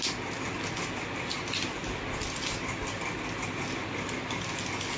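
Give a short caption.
Plastic mirror cube being turned by hand: quick, light clicks of its layers snapping round, scattered irregularly throughout.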